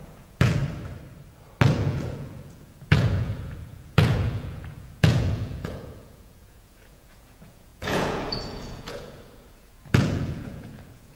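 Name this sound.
basketball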